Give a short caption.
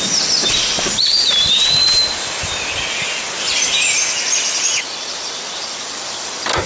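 Woodland ambience with birds chirping, and the small clicks and knocks of someone handling a vintage car's side window as it is lowered.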